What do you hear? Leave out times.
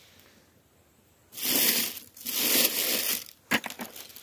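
Footsteps and rustling on dry forest litter of needles, twigs and leaves.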